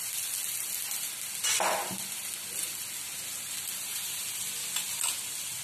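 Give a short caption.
Oil sizzling steadily around the edges of a thin gram-flour (besan) tomato omelette frying on a hot flat pan (tawa), with a few light clicks scattered through.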